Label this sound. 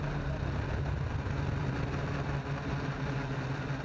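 drone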